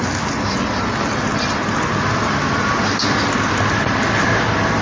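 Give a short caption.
Stock pouring through a wire mesh strainer into a steel pot of boiling broth, over a steady bubbling hiss.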